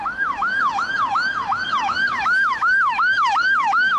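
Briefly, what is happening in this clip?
Emergency vehicle sirens going past.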